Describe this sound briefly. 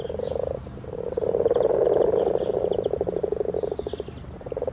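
Mating chorus of common frogs in a garden pond.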